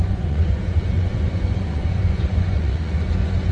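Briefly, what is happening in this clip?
Wind buffeting the microphone: a steady low rumble that rises and falls, with a faint steady hum underneath.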